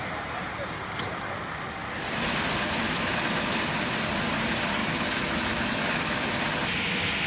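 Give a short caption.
Steady machinery noise from the flight line.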